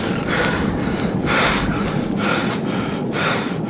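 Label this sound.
breathing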